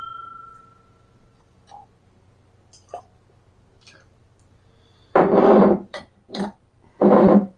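Glass clinks and rings clearly at the very start, fading out over about a second, followed by a few faint light taps. Near the end come three short, loud rushing noises.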